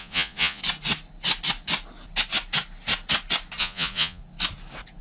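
Aerosol can of engine enamel spray paint hissing in many short, quick bursts, about four or five a second, while a color coat goes onto a brake master cylinder.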